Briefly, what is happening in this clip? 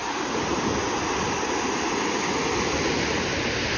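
Ocean surf breaking and washing over a rocky shore below a cliff, a steady rushing wash, with wind buffeting the microphone.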